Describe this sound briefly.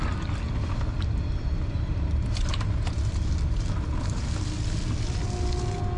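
A steady low rumble throughout.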